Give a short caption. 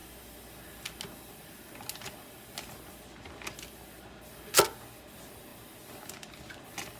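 Scattered light clicks and taps of metal kitchen tongs setting raw chicken wings into a parchment-lined air fryer basket.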